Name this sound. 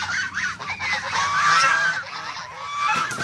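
gull flock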